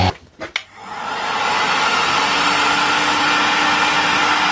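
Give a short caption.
A Dremel-type flex-shaft rotary tool runs steadily at one pitch while a 1 mm drill bores an eye-pin hole in Welsh slate.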